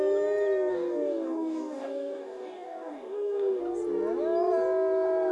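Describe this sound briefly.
Wolves howling together in a chorus: several long, overlapping howls held at different pitches.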